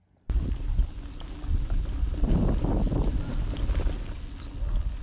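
Wind buffeting the microphone of a camera riding on a moving bicycle, with tyre rumble and rattles from a forest dirt track; it starts abruptly about half a second in.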